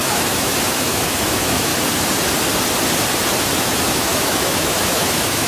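Waterfall pouring over rock: a steady, unbroken rush of falling water.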